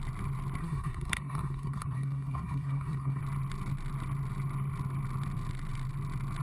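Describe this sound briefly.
Mountain bike rolling fast down a packed-dirt trail: a steady droning hum from the tyres on the ground.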